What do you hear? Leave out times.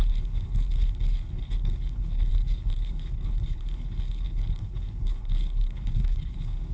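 Steady low rumble of a car driving along a country lane, heard from inside the cabin: engine and tyre-on-road noise at an even cruising speed.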